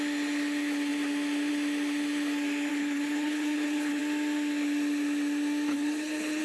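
Ozen HB300RE vacuum blender's motor running steadily at high speed, blending cold limes into a purée. Its pitch lifts slightly about five and a half seconds in, and the motor starts to wind down right at the end.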